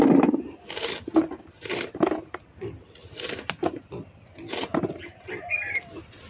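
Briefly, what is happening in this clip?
Irregular sharp clicks and knocks of a knife cutting and peeling green bananas.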